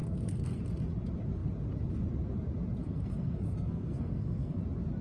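Steady low rumble of cabin noise aboard an Airbus A330 airliner, engines and airflow running evenly.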